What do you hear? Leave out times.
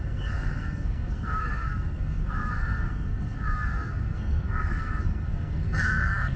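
Parent jungle crows cawing repeatedly in distress at a monitor lizard that has taken their young.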